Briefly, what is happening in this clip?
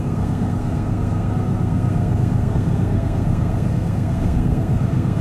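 MAN NG 313 articulated city bus under way, heard from inside.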